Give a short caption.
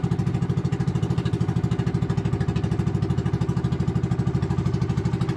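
A small boat's engine running steadily at cruising speed, a constant low drone with water rushing and splashing along the hull.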